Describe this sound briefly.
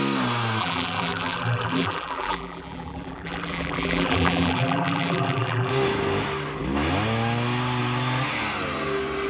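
Two-stroke petrol chainsaw cutting into a wooden log. The engine revs high and its pitch sags and recovers again and again as the chain bites into the wood. It eases off briefly a couple of times before cutting again.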